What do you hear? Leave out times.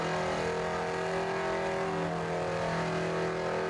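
Oliver farm tractor's engine running hard under full load as it drags a weight-transfer pulling sled: a loud, steady drone.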